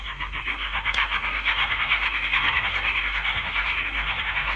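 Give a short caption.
Factory-fitted DCC sound decoder of a Dapol OO-gauge A1X Terrier 0-6-0 tank engine model, playing a rapid, even beat of steam-locomotive chuffs through its small onboard speaker.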